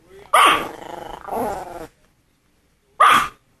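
Small Yorkshire terrier barking at the television, a sharp bark about half a second in that runs on into a lower growl for about a second and a half, with another short loud burst a little after three seconds.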